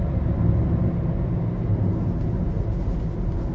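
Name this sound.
car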